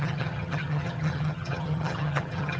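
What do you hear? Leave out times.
LG F13D9NC front-loading washing machine in its main wash: the drum motor hums steadily as the drum turns, with wet laundry sloshing and tumbling in the water.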